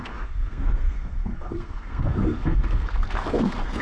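Water lapping and splashing around a small boat, with scattered light knocks and clicks, while a hooked fish is played alongside.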